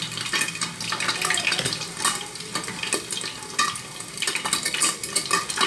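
Boiled eggs frying in hot oil in a pan covered with a glass lid: a steady sizzle broken by irregular sharp pops as the oil spatters.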